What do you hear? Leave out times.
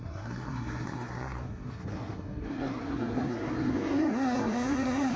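Single-cylinder 300 cc two-stroke dirt bike engine (TM 300 EN) under riding load, its pitch rising and falling with the throttle.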